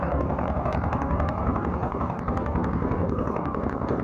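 Small boat engine running steadily with a fast, even chugging beat; it cuts off abruptly near the end.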